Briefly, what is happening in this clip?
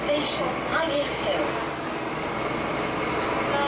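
Alexander Dennis Enviro400 double-decker bus heard from inside the passenger saloon while driving in town traffic.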